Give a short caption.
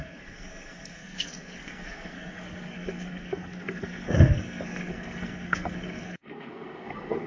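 Underwater pool ambience as picked up by a camera below the surface.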